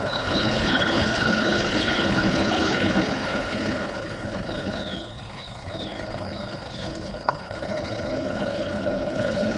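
Small electric motor and gearbox of a 1:16 WPL B24 GAZ-66 RC truck whining steadily as it crawls slowly, with birds chirping in short falling notes now and then.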